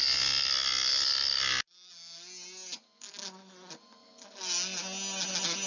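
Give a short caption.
A 775 DC motor with a small cutting disc in a chuck whines as it spins, and its pitch sags each time the disc bites into the rim of a PVC end cap.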